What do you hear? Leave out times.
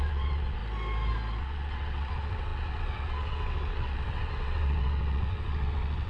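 Tractor diesel engine running steadily under load while pulling a harrow, a constant low drone.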